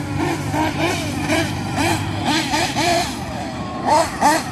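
Electric motor of a WLtoys 12429 RC buggy whining, its pitch rising and falling in quick sweeps as the throttle is worked, loudest near the end.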